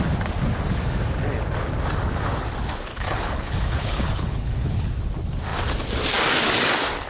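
Wind buffeting the microphone while skiing downhill, with skis hissing and scraping over firm, chopped-up groomed snow. The scrape swells in several turns, loudest for a second or so near the end, then quietens.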